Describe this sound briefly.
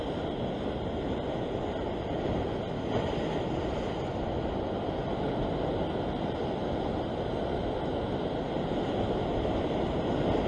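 Ocean surf surging and breaking against a rock ledge.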